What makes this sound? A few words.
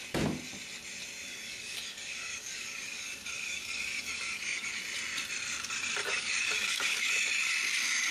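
toy train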